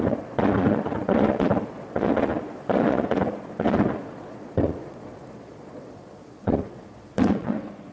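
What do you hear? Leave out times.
Aerial fireworks shells bursting: a few separate loud bangs.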